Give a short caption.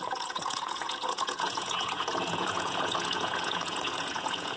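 Grape juice pouring from a wine kit's plastic bag into a bucket of water.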